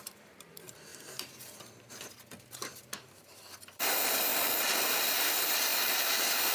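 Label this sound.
hiss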